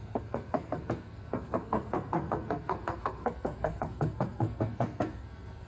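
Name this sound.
magnet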